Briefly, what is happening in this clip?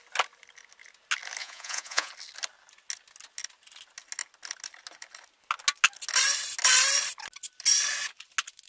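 Cordless electric ratchet whirring in several short bursts as it spins bolts out, its pitch sliding up and down as the motor speeds up and slows. Light metallic clinks and scrapes of loose bolts and tools come between the bursts.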